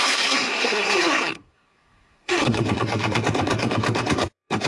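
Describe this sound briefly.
A DeWalt 20V impact driver on its lowest speed setting drives a 1¼-inch trim screw into ash boards.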